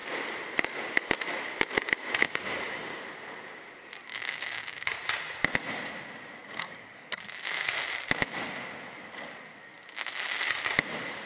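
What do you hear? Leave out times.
Aerial fireworks bursting overhead in volleys.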